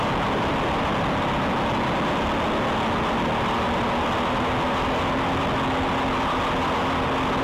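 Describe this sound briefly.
Briggs & Stratton LO206 single-cylinder four-stroke kart engine running at race pace, close to the microphone and near the top of the recording's loudness. Its pitch rises and falls as it accelerates and slows.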